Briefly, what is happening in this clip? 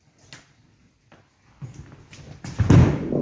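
Nine-pin bowling ball set down onto the lane with a hard thud and rumbling as it rolls.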